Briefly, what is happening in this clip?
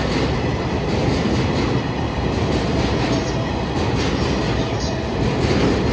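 Freight train hauled by a JR Freight EH200 electric locomotive passing, its wheels clacking over rail joints in a dense run of clicks.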